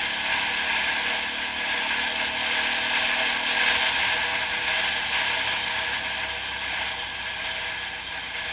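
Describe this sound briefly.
Steady rush of wind buffeting the microphone of an action camera mounted on a moving motorcycle.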